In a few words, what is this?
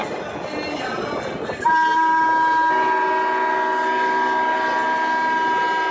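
ship horn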